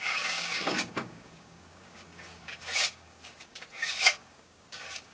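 Scraping and rubbing as a knife works grit and dirt out of a greenhouse frame channel: a longer scrape at the start, then two short scrapes about three and four seconds in, the second ending in a sharp click.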